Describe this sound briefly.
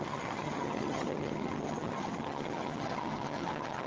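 Caterpillar 385C excavator working: its diesel engine runs under load as it digs and swings, with a rumbling clatter throughout.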